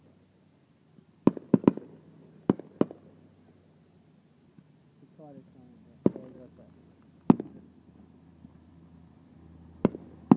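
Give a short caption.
Fireworks going off: a scattered series of sharp bangs at irregular intervals, some coming in quick clusters of two or three.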